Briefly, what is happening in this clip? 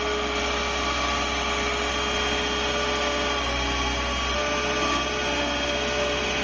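2006 John Deere 320 skid steer loader's engine running steadily under the operator's seat, a low rumble with a steady whine on top, as the machine works a snow pusher blade.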